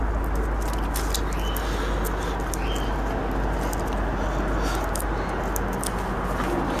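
Small sharp clicks and taps of fingers handling wires and the thermal fuse on a small transformer, scattered irregularly over a steady background hiss and low hum. A few faint short chirps sound in the background.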